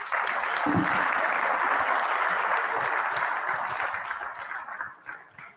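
Audience applauding, a dense patter that builds in the first half-second and dies away near the end.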